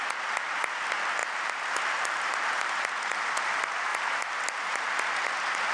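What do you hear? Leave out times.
Sustained audience applause, a dense even clatter of many hands, with sharper single claps close to the microphone standing out through most of it.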